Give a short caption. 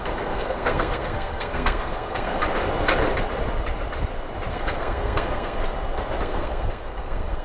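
R32 subway car running on an elevated steel structure: a steady rumble of wheels on rail.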